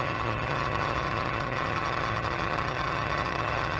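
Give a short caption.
KYMCO CK1 125's single-cylinder four-stroke engine accelerating hard through the gears. The pitch climbs in each gear and drops at four upshifts.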